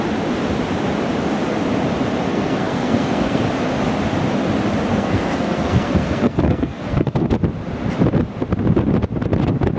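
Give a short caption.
Heavy surf breaking on a beach, a steady wash of waves, with strong wind buffeting the microphone in gusts.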